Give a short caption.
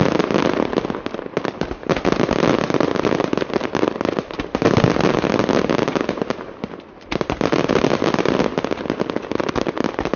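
Luigi di Matteo fireworks display: aerial shells and rising comets firing in rapid, overlapping bangs.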